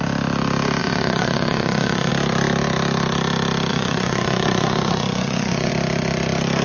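Paintball gallery gun firing continuously on rapid automatic, a fast even mechanical rattle over a steady low motor hum.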